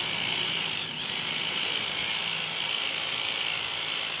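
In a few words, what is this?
power tool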